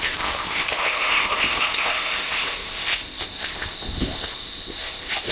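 Chorus of night insects in the Amazon rainforest: a steady high-pitched shrilling, with a few faint clicks over it.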